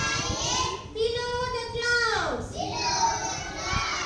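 A young girl singing an action rhyme in English: long, high-pitched sung phrases that slide up and down in pitch.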